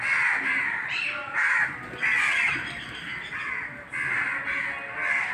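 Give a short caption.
Crows cawing repeatedly.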